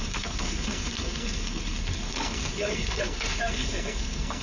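Chopped kokoreç (lamb intestine) with tomatoes and peppers sizzling on a flat steel griddle, with sharp clicks and scrapes of a metal utensil against the hot plate.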